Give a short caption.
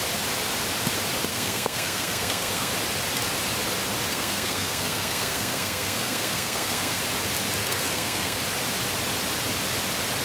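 A river rushing over rocks: a steady, even hiss that does not change.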